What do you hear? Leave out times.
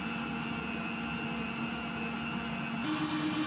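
A few light taps.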